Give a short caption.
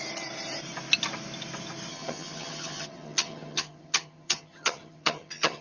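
An engine running steadily.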